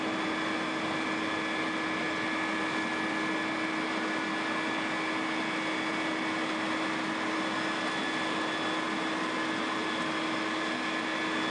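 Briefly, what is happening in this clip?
Caterpillar 330C hydraulic excavator running steadily under work, its diesel engine and hydraulics giving several constant whining tones over a continuous hiss.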